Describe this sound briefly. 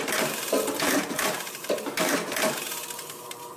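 National riveting machine clacking in quick repeated strokes as rivets are set through a brake shoe's lining.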